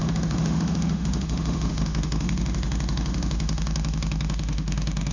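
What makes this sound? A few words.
motorcycle exhaust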